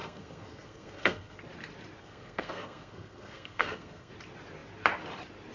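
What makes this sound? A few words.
ladle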